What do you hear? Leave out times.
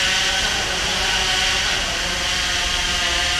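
DJI Phantom 3 Professional quadcopter in flight, its four motors and propellers buzzing steadily, the pitch wavering as it manoeuvres.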